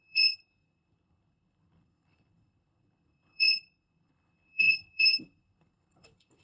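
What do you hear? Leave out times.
Button beeper of a CNY portable computer embroidery machine's control panel, giving seven short, high, identical beeps at irregular intervals as its keys are pressed to set up a stitch test.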